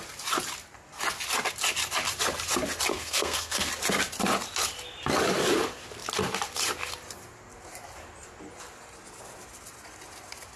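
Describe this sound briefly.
A metal garden trowel chopping and stirring wet soil in a basin.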